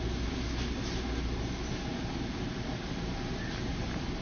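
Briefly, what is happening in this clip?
Steady low rumble and hum inside a Bombardier MultiLevel commuter rail coach standing at a station platform.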